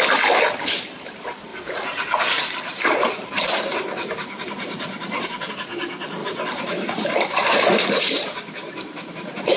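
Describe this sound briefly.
Dog panting in repeated bursts of breath.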